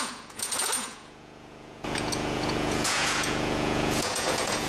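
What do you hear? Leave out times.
A pneumatic tool chattering in short bursts to press the pinion head bearing off a differential pinion with a bearing separator.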